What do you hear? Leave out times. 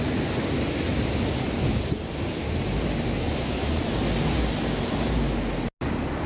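Rushing water of a rocky mountain stream as a jeep drives through it, with the jeep's engine running under the steady roar of the water.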